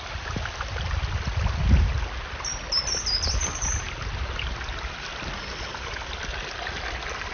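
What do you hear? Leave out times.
Small waterfall and stream water running in a steady rush and trickle, with short high chirps coming and going over it.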